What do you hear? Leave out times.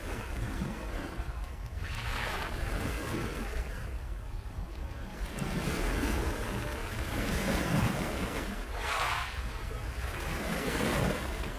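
Sea waves washing in.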